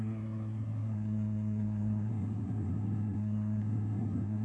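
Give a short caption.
Diesel engine of a New Holland Clayson 1545 combine harvester running loud and steady while the machine is stuck in a muddy rice paddy.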